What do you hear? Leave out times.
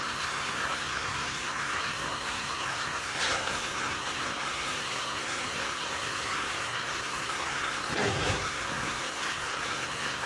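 Food frying in oil in a frying pan, a steady even sizzle, with a few short sharp clicks of pan or lid.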